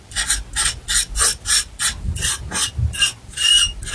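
Metal palette knife scraping and smearing ink across thin Tomoe River paper in quick, faint back-and-forth strokes, about four a second.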